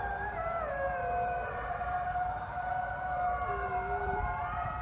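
A chorus of many wolves howling together: long overlapping notes, several rising and falling in pitch, over one steady held note.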